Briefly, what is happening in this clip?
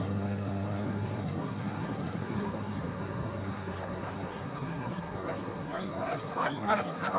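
Waterbirds calling.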